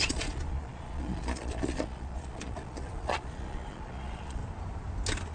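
Scattered clicks, knocks and rustles of belongings being handled and pulled out of a truck's cab, the sharpest knocks about three and four and a half seconds in, over a low steady rumble.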